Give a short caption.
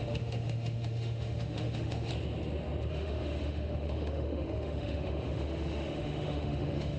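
Steady low mechanical hum filling the warehouse.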